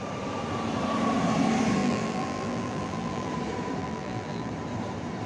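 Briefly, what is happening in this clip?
Newag Impuls ED78 electric multiple unit pulling into the station.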